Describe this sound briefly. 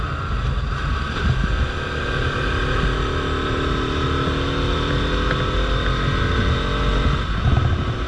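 Bajaj Pulsar RS200's single-cylinder engine running under way, with heavy wind rumble on the microphone.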